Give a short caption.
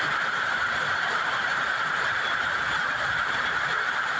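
Heavy rain pouring onto a flooded road, a loud steady hiss, with vehicles driving through the standing floodwater.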